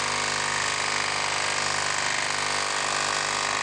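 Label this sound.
impact wrench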